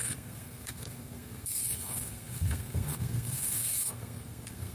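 Handling noises: a few short rustling swishes and two sharp clicks about half a second in, as a hand moves among the figures and packaging.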